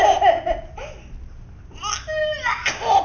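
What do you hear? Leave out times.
A baby laughing hard in bursts, with a young girl laughing along with him.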